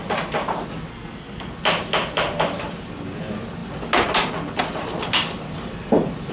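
Clusters of quick, light taps and clicks, four or five in a row, three times over, with a single duller knock near the end: a paste brush working along the ribs of a wooden mould for a paper lamp shade.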